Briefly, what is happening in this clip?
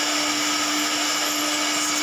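CNC router spindle running with a steady high whine as its small carving bit cuts a relief pattern into a wooden door panel.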